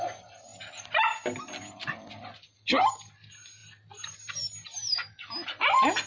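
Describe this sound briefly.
A dog and a Bornean wild cat fighting at close range: growling and snarling broken by several loud, sharp cries that fall in pitch.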